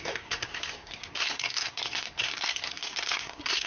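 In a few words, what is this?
food wrapper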